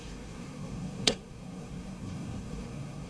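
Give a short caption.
Small CNC lathe with its spindle stopped, moving between operations: a sharp click.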